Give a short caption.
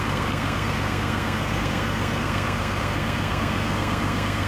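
2013 Paccar MX13 12.9-litre inline-six diesel engine idling steadily on an engine run stand.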